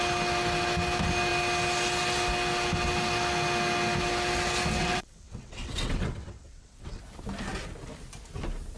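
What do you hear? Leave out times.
Power tool, likely a drill, running in several long steady stretches that stop abruptly, with quieter clicking and clattering of hand work on metal between them.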